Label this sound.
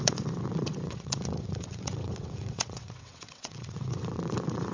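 cat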